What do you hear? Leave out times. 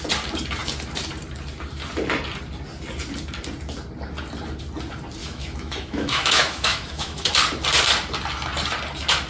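Bullmastiff puppies at play.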